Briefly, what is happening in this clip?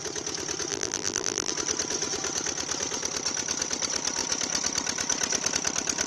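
Small engine of an RC two-wheel tractor model running with a fast, even putter.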